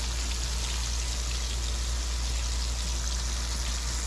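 King fish frying in hot oil: a steady, dense sizzle with a few faint pops, over a low steady hum.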